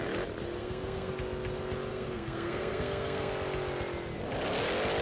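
Holden VF Commodore Clubsport's V8 revving hard during a burnout, the engine note rising and falling as the rear tyres spin. Near the end the revs climb and the tyre noise grows.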